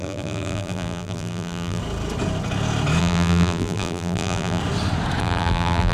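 Street traffic with small vehicle engines running. About three seconds in, one engine revs up, rising in pitch, then drops back.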